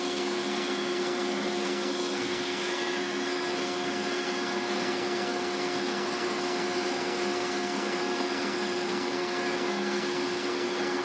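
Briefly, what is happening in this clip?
Table saw fitted with a dado set running and cutting a rabbet in wood: a steady machine hum under the noise of the cut.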